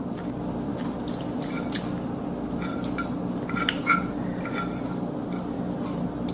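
A metal fork clicking and scraping lightly against a dinner plate a few times, in small clusters about one and a half and four seconds in, over a low steady room hum.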